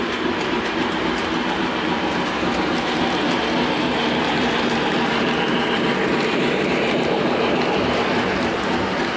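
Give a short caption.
Lionel Santa Fe 3751 model steam locomotive and its passenger cars running on three-rail track: a steady electric-motor hum with wheels rolling over the rails. It grows louder as the locomotive comes close.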